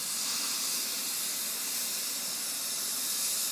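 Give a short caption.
Eurocopter EC135 air-ambulance helicopter's turbine engines running on the ground with a steady jet-like whine and hiss.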